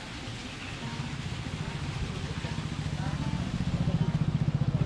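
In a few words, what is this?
vehicle engine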